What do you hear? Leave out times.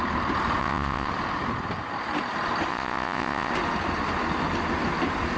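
Diesel multiple-unit trains running through the station: a steady engine drone and wheel-on-rail noise, with scattered sharp clicks from the wheels over rail joints.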